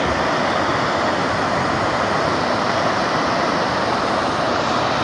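Muddy floodwater rushing steadily under a storm-damaged bridge, an even noise with no breaks.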